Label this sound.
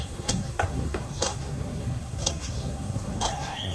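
ticking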